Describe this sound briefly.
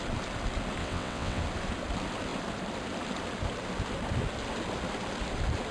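A mountain waterfall rushing steadily, with occasional low bumps.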